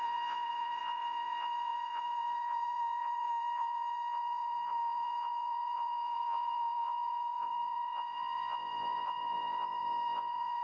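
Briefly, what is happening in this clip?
Railway level-crossing warning signal ringing continuously in an even, repeating beat.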